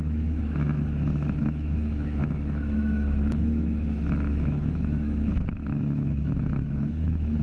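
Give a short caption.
Jet boat's engine running hard, its pitch rising and falling several times as the throttle is worked through river rapids, with water rushing along the hull.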